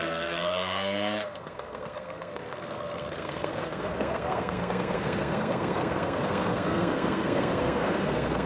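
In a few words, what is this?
scooter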